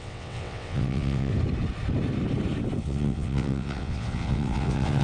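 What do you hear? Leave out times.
Tram approaching over snowy rails and passing close by.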